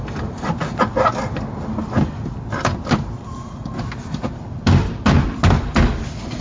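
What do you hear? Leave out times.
Plastic floor trim panel of a minivan's third-row seat area being clipped back into place: scattered light knocks and clicks.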